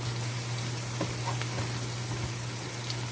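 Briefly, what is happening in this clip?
Sliced onions sizzling and crackling in hot oil in a nonstick frying pan, over a steady low hum.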